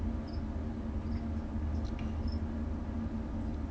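Steady low hum, with a few faint, short high chirps spaced a second or so apart, typical of house crickets kept as feeder insects.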